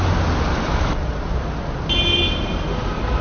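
Street ambience: steady traffic noise with a low rumble, and a short high-pitched tone a little past one and a half seconds in.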